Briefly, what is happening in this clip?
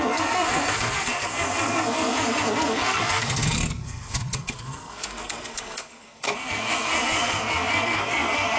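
The long-dormant engine of a 1955 Chevrolet barn-find pickup cranking on the starter and firing unevenly as it tries to start for the first time.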